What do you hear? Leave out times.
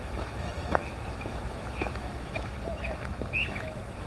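Birds calling in short repeated notes from the brush, over wind rumbling on the microphone, with footsteps crunching on a gravel trail.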